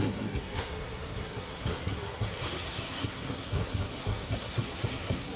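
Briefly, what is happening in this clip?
Loaded coal hopper wagons rolling past: a steady low rumble of wheels on rail with irregular sharp clicks.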